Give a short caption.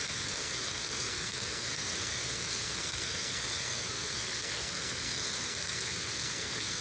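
Heavy rain pouring down steadily: a dense, even hiss of drops with faint scattered ticks of individual drops hitting nearby surfaces.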